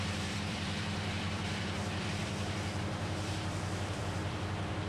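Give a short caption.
Naturally aspirated Cummins six-cylinder diesel power unit running steadily, driving a Meadows No. 1 circular sawmill through its drive shaft.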